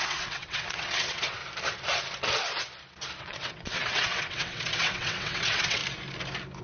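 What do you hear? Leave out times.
Parchment paper crinkling and rustling as it is unrolled from its box and spread over a metal baking sheet, a run of irregular sharp crackles.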